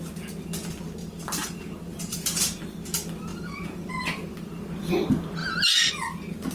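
Poodles playing rough: paws and claws scuffling and clicking on a tile floor and rug, then a short, high-pitched yelp from one of the dogs about six seconds in, the loudest sound.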